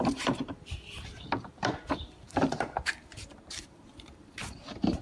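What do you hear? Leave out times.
Irregular handling noise of clicks, taps and rubbing.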